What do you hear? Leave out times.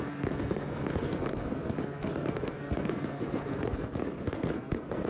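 A low steady drone.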